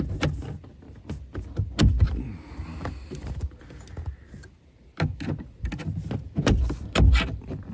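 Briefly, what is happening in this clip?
Flat-blade screwdriver prying and scraping at a jammed VW Passat B8 boot lock latch, with irregular clicks and knocks of metal and plastic as the caught latch hook is levered back.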